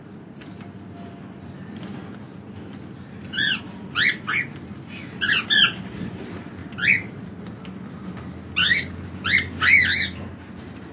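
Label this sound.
cockatiel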